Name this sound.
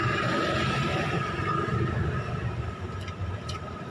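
traffic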